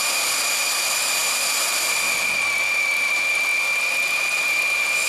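Cordless drill running at a steady speed with a high whine, driving a welding table's lift mechanism of reduction gear, roller chains, sprockets and screw shafts to raise the table.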